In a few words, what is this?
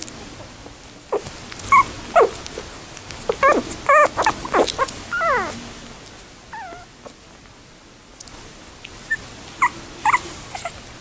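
puppy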